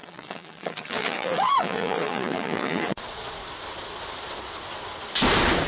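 Close lightning strikes. A sharp thunderclap about a second in, with a person's cry that rises and falls in pitch. Then steady rain and wind hiss, broken near the end by another sudden, loud thunderclap.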